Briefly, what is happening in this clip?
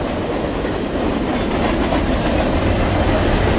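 Passenger train running along the track.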